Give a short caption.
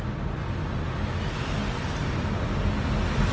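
Typhoon wind and rain.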